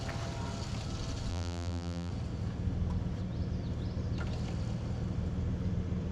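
Four-wheel-drive truck's engine running steadily at a low idle.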